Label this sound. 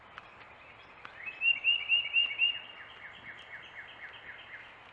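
wren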